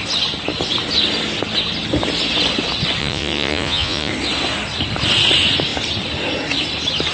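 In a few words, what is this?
bird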